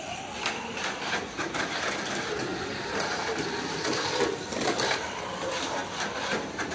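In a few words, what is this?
toy race car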